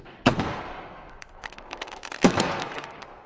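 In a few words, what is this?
firework cake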